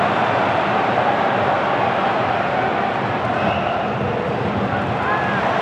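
Football stadium crowd: a steady hubbub of many voices.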